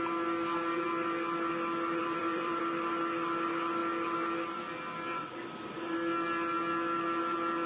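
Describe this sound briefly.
CNC lathe boring the inside of a spinning cylindrical part: a loud, steady machine whine.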